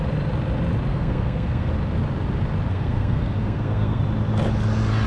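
Rush-hour city street traffic: a loud, steady rumble of engines and tyres. About four seconds in, a deeper engine hum from a nearby vehicle swells, and a single short click sounds.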